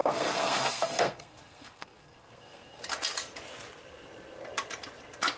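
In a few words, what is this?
stereo console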